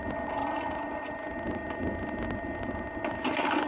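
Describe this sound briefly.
Log splitter at work on firewood.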